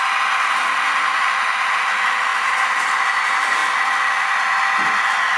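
Sound decoder of a ROCO H0-scale BR 114 diesel locomotive model playing the engine sound through the model's small speaker: a steady diesel running hum, thin and without any low rumble.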